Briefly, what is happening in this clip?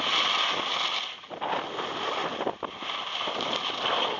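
Skis carving turns on groomed snow.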